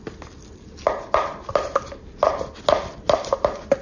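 Small plastic bottle tapping against the mouth of a small glass jar as white powder is shaken out, a run of sharp taps with a short glassy ring, starting about a second in.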